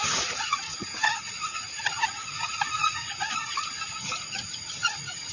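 Steady high-pitched chorus of crickets at night, with scattered small rustles and ticks of hands working through wet grass. A sharp click comes just after the start.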